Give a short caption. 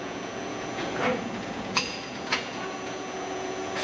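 Takamaz XW130 twin-spindle CNC lathe running its automatic cycle, its gantry loader moving down to a spindle and back up. Sharp mechanical clicks and clunks, about three of them clear and several lighter, sound over a steady machine hum.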